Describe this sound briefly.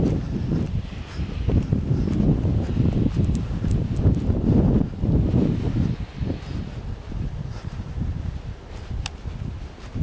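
Wind buffeting the microphone: a loud, gusting low rumble that swells and dips.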